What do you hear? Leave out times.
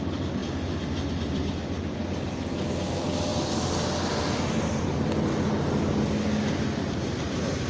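Fishing boat's engine running steadily, a low even drone with a faint hum above it.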